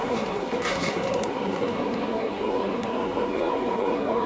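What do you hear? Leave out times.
Intex sand filter pump running.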